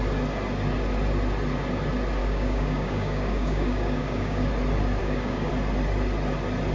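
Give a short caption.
A steady low mechanical hum with a slight slow pulsing, unchanging throughout.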